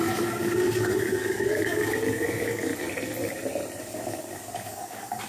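Hot water poured from a steel saucepan into a tall stainless-steel vacuum flask. The pouring note rises steadily in pitch as the flask fills.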